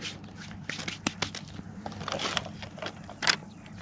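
Handling noise from fishing tackle being picked up: scattered light clicks and rustles, with one sharp click about three and a half seconds in.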